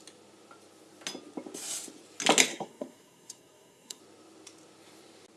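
Small metal tools being handled on a workbench: a few clicks, a short scrape, and about two and a half seconds in a brief metallic clatter, the loudest sound, followed by a few faint ticks.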